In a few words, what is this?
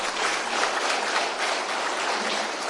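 applause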